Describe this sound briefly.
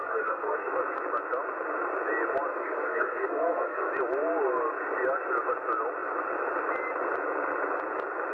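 CB transceiver receiving single-sideband on 27 MHz.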